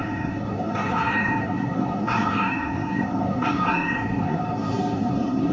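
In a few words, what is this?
bell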